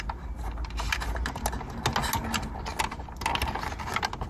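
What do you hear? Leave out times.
Plastic wiring connectors being pulled by hand off the back of a car's infotainment display unit: scattered light clicks and the rustle of cloth-taped wiring.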